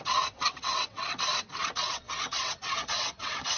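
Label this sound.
ice shaver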